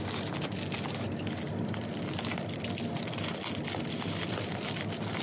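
Plastic bubble mailer crinkling as hands handle it and peel back its adhesive flap. Two sharp crackles, one about two-thirds of the way through and one near the end, stand out over the steady rustle.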